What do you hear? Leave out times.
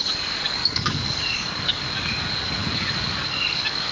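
Forest ambience: a steady high insect trill.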